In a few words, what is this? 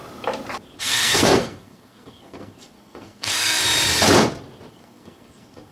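cordless drill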